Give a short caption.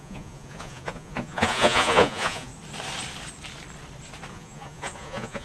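Cardboard packaging being handled and opened: rustling and scraping of a cardboard box and its lid, with sharp clicks and knocks from the small bottles inside.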